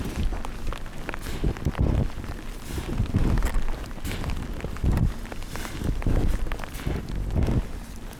light rain, umbrella, drops, snow, steps, spoken words ...
Maribor, Slovenia, 24 February 2013